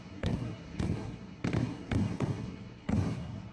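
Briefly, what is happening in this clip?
Aerial firework shells bursting.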